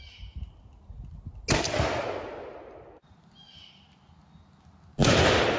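Two 20-gauge shotgun reports from a Stevens 301 single-shot firing 3-inch Winchester Double X turkey loads, about three and a half seconds apart. Each is a sharp crack followed by a long rolling echo that slowly dies away.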